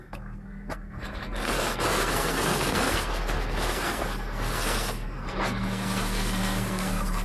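Plastic tarpaulin rustling and crinkling as it is dragged off a motorcycle, growing loud and dense about one and a half seconds in.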